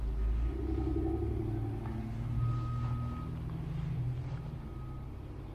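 Low, steady rumble of a motor vehicle engine running.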